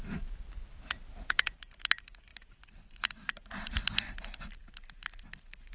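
Handling noise from a GoPro being moved against wet rain gear: scratching and scraping, with many sharp ticks and taps, thickest in the middle, over a low rumble.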